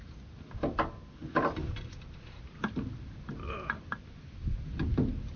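Several separate knocks and clunks of metal tools and parts being handled while the front CV axle is removed from the differential. One clunk, about two-thirds of the way through, rings briefly like struck metal.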